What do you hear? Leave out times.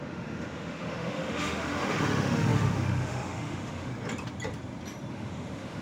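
Background traffic.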